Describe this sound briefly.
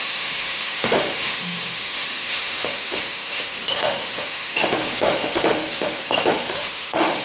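Cauliflower poriyal sizzling in a metal kadai with a steady frying hiss.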